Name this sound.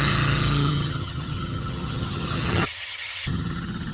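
motorcycle engine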